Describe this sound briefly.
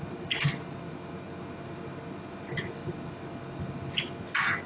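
Irregular sharp clicks and taps, coming in quick clusters with short pauses, over a faint steady hum.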